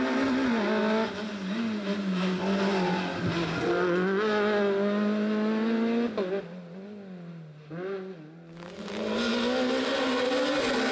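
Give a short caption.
Rally car engines at full throttle on a stage, a Renault Clio rally car and later a Peugeot 207 S2000: each revs up hard through the gears with sharp breaks at every shift as the cars pass one after another.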